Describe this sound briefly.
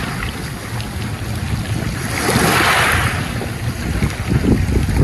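Small sea waves washing up onto a pebble beach, each wash a hiss.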